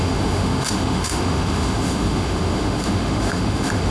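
Light clicks and scrapes of a pointed marking tool working along the edge of an MDF guitar-body template, with two sharper ticks about a second in and a few fainter ones near the end, over a steady low hum.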